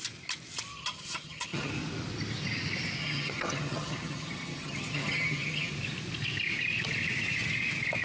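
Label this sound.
mortar and pestle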